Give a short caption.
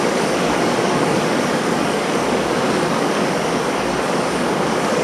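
Ocean surf breaking on a beach, a continuous steady wash of wave noise.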